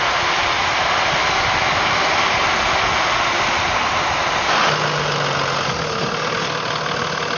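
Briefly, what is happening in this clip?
Off-road 4x4 vehicle engine running steadily under a rushing noise.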